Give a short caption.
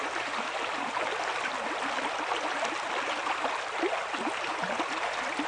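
Shallow stream rushing in small rapids over rock ledges and stones: a steady, even rush of water.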